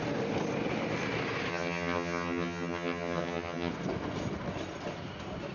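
Electric tram passing close by and pulling away, its wheels rumbling and clicking over the rails. It gets a little quieter near the end as it moves off.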